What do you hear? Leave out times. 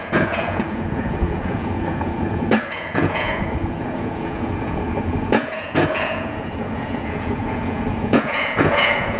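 Mountain coaster sled rolling down its tubular steel rails with a steady rumble.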